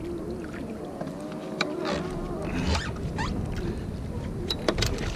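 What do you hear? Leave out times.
Sea water sloshing against a plastic fishing kayak's hull, with wind rumbling on the microphone. Scattered sharp clicks and knocks sound against the boat.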